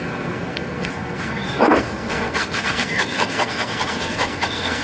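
A single loud knock a little under two seconds in, then a paintbrush scrubbing paint onto a rough rendered basin rim in quick, repeated rubbing strokes.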